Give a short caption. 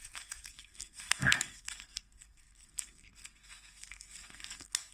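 Plastic bubble-wrap packaging being crinkled and torn open to free a coin, in irregular rustles and small clicks.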